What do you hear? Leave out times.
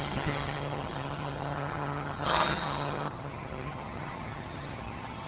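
Wind rushing over the phone's microphone.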